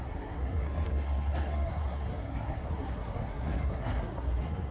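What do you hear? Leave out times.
Model railway diesel locomotive running slowly, a steady low rumble broken by a dozen or so sharp clicks at irregular intervals as its wheels cross rail joints and points.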